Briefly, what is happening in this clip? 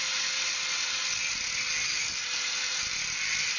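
Electric angle grinder running steadily with a constant whine and hiss, its disc grinding the cutters of a chainsaw chain to sharpen them.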